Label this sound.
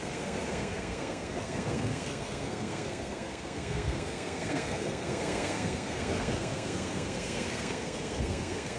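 wind and surf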